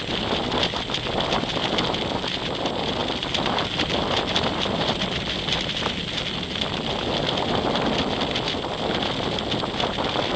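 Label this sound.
wind noise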